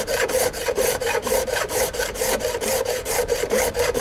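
Shinto rasp drawn in quick back-and-forth strokes, about four to five a second, across the end of a wooden gunstock. It is taking hardened acrylic glass bedding down flush, and its teeth are starting to touch down on the level surface.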